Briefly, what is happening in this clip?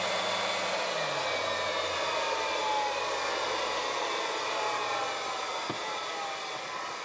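Valve refacing machine running with its stone grinding the face of a Chrysler 440 big-block valve: a steady whirring grind.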